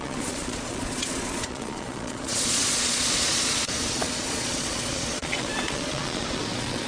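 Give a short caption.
Burger patties, onions and an egg sizzling on a flat-top griddle, with scattered sharp clicks of metal tongs and spatula on the steel over a steady low hum.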